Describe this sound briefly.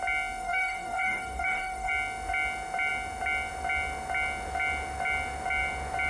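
A long container freight train rolls past close by: a steady rumble, with wheels clacking rhythmically over the rail joints.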